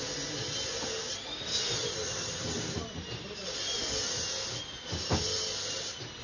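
Repeated bursts of hissing, five in all, each about a second long, with a sharp knock about five seconds in.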